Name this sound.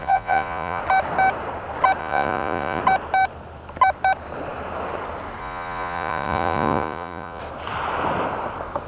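metal detector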